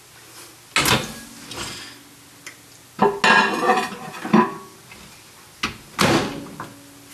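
A microwave oven door opened and shut and a plate set down inside, heard as about five sharp knocks and clunks spread over several seconds, some ringing briefly. The loudest clunk comes near the end.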